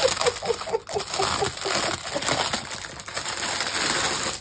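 Thin clear plastic wrapping crinkling and rustling as it is pulled and peeled by hand off a fabric zip bag. It dies away near the end.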